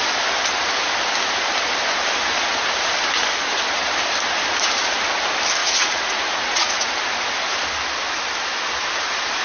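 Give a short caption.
Steady rain falling on a tent shelter.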